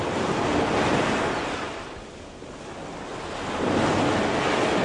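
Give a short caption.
Ocean surf.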